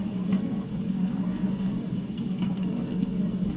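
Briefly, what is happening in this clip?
Steady low droning hum of an added background ambience track, with an occasional faint click.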